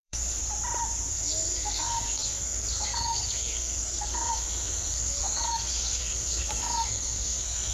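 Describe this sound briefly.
Forest ambience: a steady high insect drone.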